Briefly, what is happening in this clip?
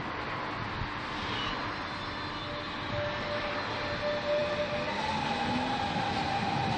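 Hamburg S-Bahn BR 474 electric multiple unit running into a station and passing below, its rumble growing steadily louder.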